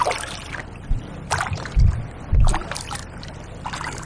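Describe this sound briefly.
Kayak paddle strokes: the blades dipping and splashing in the water at an uneven pace, with dull low thumps between some of the strokes.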